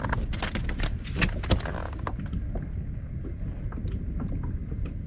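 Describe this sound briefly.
Steady low wind rumble on the microphone and water around a kayak.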